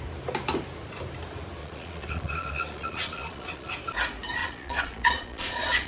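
Metal spoon scraping roasted coconut-spice masala from a pan into a steel mixer-grinder jar, with clinks of metal on metal. In the second half, a steel bowl is tapped and scraped over the jar in a run of quick ticks to knock out the rest.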